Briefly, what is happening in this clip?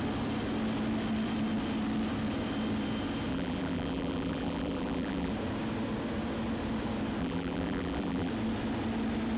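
Heavy farm machinery at work in a maize harvest, running loud and steady: a dense drone with a constant low hum.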